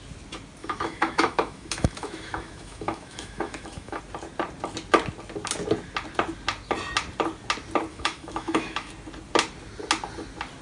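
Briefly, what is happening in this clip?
Screwdriver working on the plastic handle housing of a PowaKaddy FW3 golf trolley, taking it apart to reach the switch.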